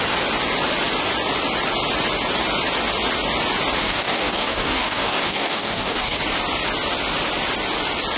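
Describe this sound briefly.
Heavy rain falling steadily, a dense even hiss that eases gradually, with a few single drops ticking close by now and then.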